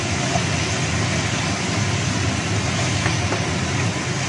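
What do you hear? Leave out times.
Spice paste frying in a wok, a steady sizzling hiss, while a wooden spatula stirs and scrapes it around the pan, with a faint scrape or two.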